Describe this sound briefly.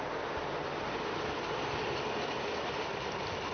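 Electric train on a 25 kV overhead-line test section rolling past at close range: a steady, loud rolling noise of wheels on rail.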